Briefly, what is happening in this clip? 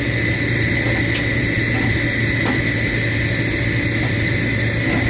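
Flatbed tow truck's engine idling steadily, with a steady high tone over it and a few faint clinks as the tow chains are hooked to the car.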